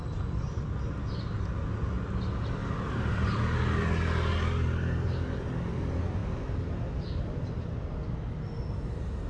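A motor vehicle passing, swelling to its loudest about three and a half to four and a half seconds in and then fading, over a steady low rumble. A few faint crunches come from a cat chewing dry kibble close by.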